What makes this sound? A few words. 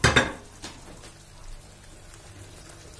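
frying pan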